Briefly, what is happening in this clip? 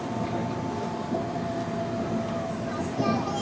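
Sound inside the carriage of a Puyuma TEMU2000 tilting electric multiple unit running at speed: a steady rumble of wheels on rail with some clickety-clack and a faint steady whine.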